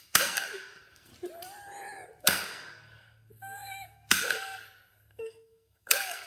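Four sharp hits about two seconds apart, each with a brief fading ring, as toys are struck on a hard floor. Between the hits come short pitched vocal noises from a child.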